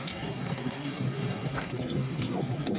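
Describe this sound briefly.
An engine running steadily, with scattered light clicks.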